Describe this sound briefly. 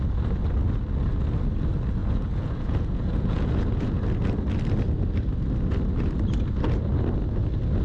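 Steady low wind rumble on the microphone of a bicycle riding a dirt road, mixed with tyre noise on the dirt and scattered light clicks.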